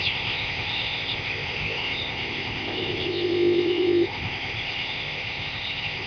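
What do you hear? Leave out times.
Evening wildlife chorus: a dense, steady high chirring and chirping from many small animals.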